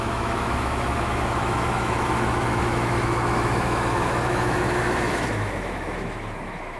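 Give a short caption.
Heavy truck engine running.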